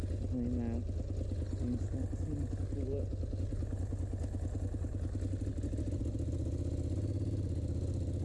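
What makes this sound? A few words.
motorcycle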